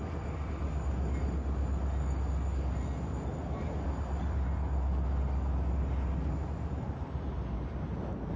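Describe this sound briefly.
Heavy wind noise buffeting the microphone over the low rumble of a freight train of tank cars and flatcars rolling slowly past.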